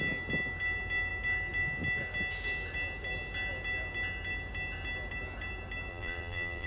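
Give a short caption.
A railway crossing bell rings steadily in even, rapid strokes over the low rumble of a GO Transit MP40 diesel locomotive rolling slowly into the station to stop.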